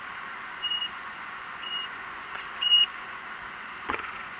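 Three short beeps at one high pitch, about a second apart, the third the loudest, over a steady hiss. About four seconds in, a sharp click followed by a brief rattle.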